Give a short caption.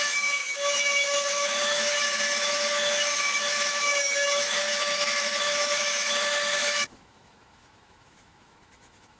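Dremel rotary tool with a diamond burr grinding stone, a steady high-pitched motor whine.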